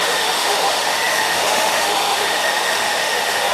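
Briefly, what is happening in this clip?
Small electric chainsaw starting suddenly and running with a steady high whine as it cuts into a chunk of wood.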